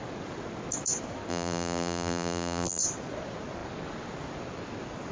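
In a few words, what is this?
click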